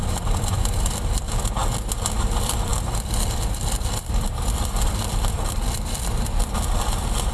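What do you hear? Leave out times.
Stick (shielded metal arc) welding on a 630 mm steel pipe joint.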